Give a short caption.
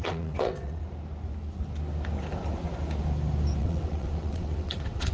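Hand assembly on a ride-on mower's transaxle axle: scattered metal clinks and knocks as washers and a rear wheel are fitted onto the axle, some in quick clusters.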